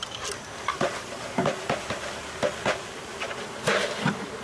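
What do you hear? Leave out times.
A wooden package of honey bees being knocked and shaken to tip the bees into the hive: about a dozen sharp knocks at uneven intervals, over the steady buzzing of the disturbed bees.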